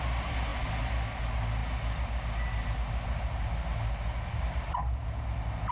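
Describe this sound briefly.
Single-engine piston light plane on a touch-and-go: wind rush over a low engine drone at reduced power on the landing, with three short chirps around touchdown.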